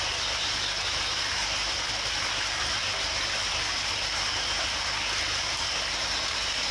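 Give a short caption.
Steady night-time forest ambience: a continuous high-pitched hum over a constant hiss like rain or running water.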